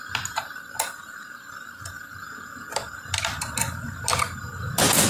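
Metal clicks and taps of a wrench on the bolt that joins the cutter block's arm to the handle, as the wrench is fitted and worked to break the bolt loose. The clicks come scattered, thicken after about three seconds, and are loudest near the end.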